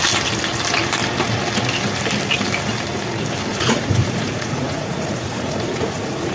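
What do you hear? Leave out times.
Urad dal medu vadas deep-frying in hot oil with a steady sizzle.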